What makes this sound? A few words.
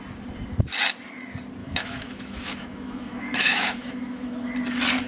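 trowel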